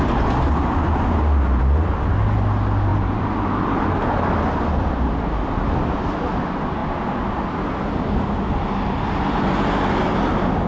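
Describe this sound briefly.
Steady road traffic, with vehicles passing one after another.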